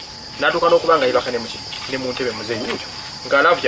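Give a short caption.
Crickets chirring steadily in a single high band, with men's voices talking in short stretches over it.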